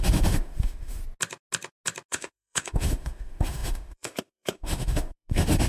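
Typing on a computer keyboard: several quick flurries of key clicks, with single sharp clicks in the gaps between them.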